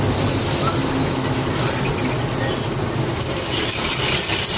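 Steady engine and road rumble inside the cab of an Ashok Leyland goods truck on the move. A faint, quickly repeating high ticking comes in about halfway through.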